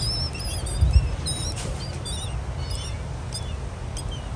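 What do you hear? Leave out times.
Blackbird nestlings begging.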